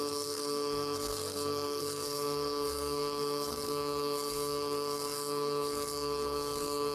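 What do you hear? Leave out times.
MIG welding arc running continuously on steel plate through one long bead: a steady buzz with fine crackling spatter.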